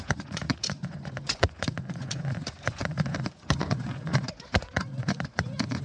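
Footsteps on pavement, about three irregular steps a second, over low rumble and knocks from a jostled handheld camera microphone.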